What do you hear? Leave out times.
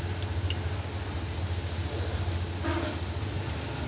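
Honey bee colony buzzing as a steady low hum.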